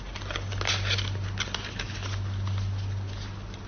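Folded A4 paper being worked open by hand: soft rustling with a few sharp paper crackles, over a faint steady low hum.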